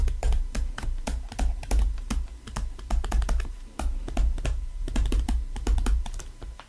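Stylus tip tapping and clicking against a tablet screen during handwriting: a quick, irregular run of small clicks, several a second, with a brief pause near the end.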